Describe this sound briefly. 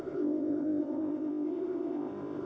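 Porsche 911 GT3's naturally aspirated flat-six heard from inside the cabin, revving up under hard acceleration with two upshifts.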